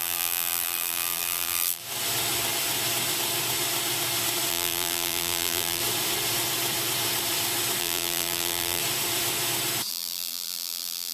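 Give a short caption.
Belt grinder grinding a Bowie knife blade: the abrasive belt runs with a steady, even grinding noise as the steel is pressed against it, in several stretches that change abruptly.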